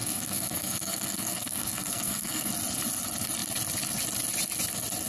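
Rainbow trout and trout fillets frying in butter in a cast-iron skillet: a steady sizzle with many small crackles scattered through it.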